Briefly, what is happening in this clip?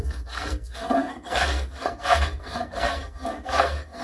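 A hand rasp scraping wood in quick repeated strokes, shaping the barrel channel of a wooden rifle stock to take off excess material.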